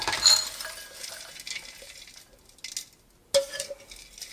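Coarsely chopped walnuts poured from a plastic food-processor bowl into a small glass bowl: a gritty rush of nut pieces sliding and pattering onto the glass that trails off over about two seconds. A single short knock with a brief ring comes about three and a half seconds in.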